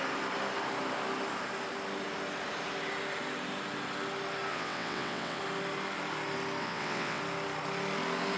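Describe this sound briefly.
City street traffic heard while riding along: car and scooter engines running over a steady rush of road noise.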